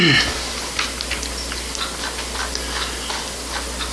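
A man clearing his throat once at the very start, followed by a few faint, scattered clicks of a computer mouse against quiet room tone.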